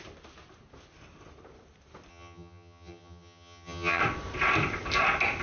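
A hand tap in a tap wrench being turned to cut a thread in a mild-steel block, with faint clicks at first. From about three and a half seconds in come louder, squeaky creaking pulses, four or five of them, as the tap cuts.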